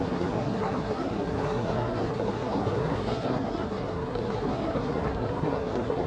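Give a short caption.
Bus cabin noise while driving: steady road and engine noise with a hum that drifts slightly in pitch.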